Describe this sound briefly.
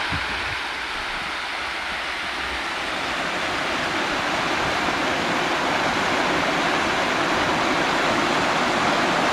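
Steady rush of falling water in a mountain gorge.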